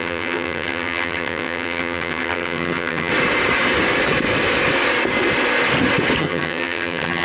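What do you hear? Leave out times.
Winch on a Land Rover Defender pulling in its line under load: a steady motor drone over the running engine, with occasional knocks of stones.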